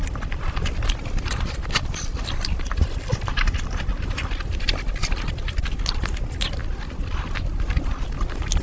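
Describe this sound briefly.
Close-miked eating sounds of a person chewing mouthfuls of fried rice and chicken by hand: dense, irregular wet smacks and clicks of the lips and mouth.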